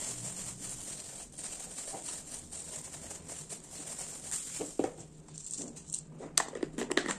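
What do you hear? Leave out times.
Thin plastic bags of dried seasonings crinkling and rustling as they are handled, with frequent light taps and clicks of plastic jars and lids.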